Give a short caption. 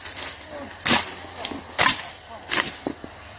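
A series of sharp snaps and clicks at irregular intervals, about a dozen in all.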